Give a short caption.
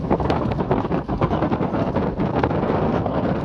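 Horse-drawn training cart moving at speed: wind buffeting the microphone over the rattle and knocking of the cart and the horse's hooves on a dirt track.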